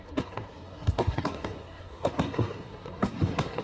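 Aerial fireworks shells bursting in the sky, in about four clusters of sharp bangs in quick succession, roughly one cluster a second.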